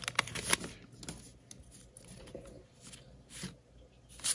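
Foil wrapper of a 2020 Topps Gypsy Queen baseball card pack crinkling as the cards are drawn out, then soft slides and flicks of the cards being thumbed through, with a couple of short swishes near the end.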